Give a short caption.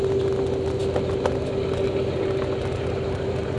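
Pitts S-2B's six-cylinder Lycoming AEIO-540 and propeller running steadily at low taxi power, heard from inside the cockpit.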